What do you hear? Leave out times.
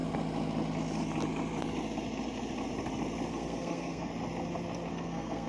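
Caterpillar D5K LGP crawler dozer's four-cylinder diesel engine running steadily under load as it pushes soil with its blade, with a steady clatter from its steel tracks.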